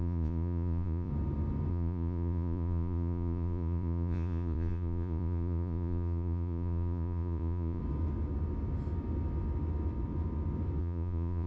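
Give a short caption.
Steady in-cabin drone of an Airbus A320 in flight, from a seat over the wing: engine and airflow noise with a faint steady hum.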